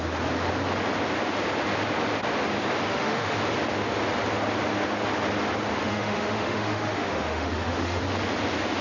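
Film-studio wind machine with cut-down fan blades, driven by a 50-horsepower motor, running at full speed: a steady rush of blown air with a low motor hum underneath.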